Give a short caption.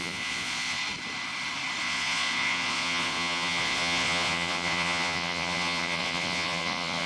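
Four turbofan engines of a Boeing 707 without hushkits on its take-off roll.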